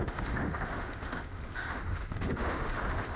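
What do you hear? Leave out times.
Mountain bike riding down a trail: wind rushing over the microphone and tyres rolling over loose dirt and gravel, with frequent small knocks and rattles from the bike.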